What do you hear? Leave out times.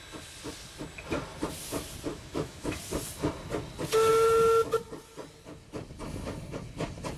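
Queensland Railways C17-class steam locomotive No. 720 pulling away with its train.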